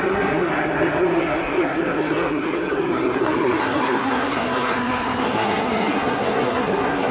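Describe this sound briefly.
Jet engine noise from a formation of four JASDF F-15 twin-engine fighters flying past.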